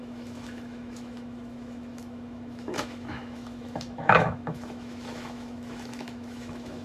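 Handling of a shipping package being opened by hand: a few short rustles and knocks of packaging, the loudest about three and a half seconds in, over a faint steady hum.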